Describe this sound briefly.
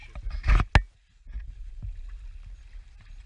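Knocks and rubbing of an action camera handled against a small inflatable boat's wet hull, over wind rumble on the microphone.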